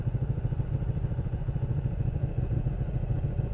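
Ducati 1299 Panigale's 1285 cc Superquadro L-twin idling, a steady low note with a fast, even pulse.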